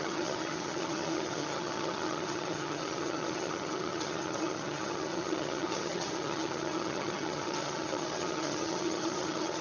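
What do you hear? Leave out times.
Steady fan hum with one constant low tone, over a light sizzle of shrimp and fish frying in a pan on an induction hob.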